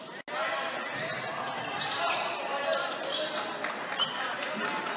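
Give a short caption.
Gymnasium crowd noise from spectators chattering and calling out during a basketball game, with a basketball dribbling on the hardwood court.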